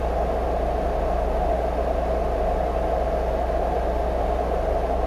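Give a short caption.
Steady background hum and hiss with a low drone underneath, unchanging throughout.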